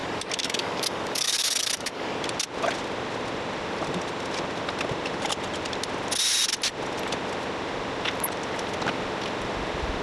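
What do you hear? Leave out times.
Hand tools clicking and clinking on engine-mount bolts over a steady shop hum.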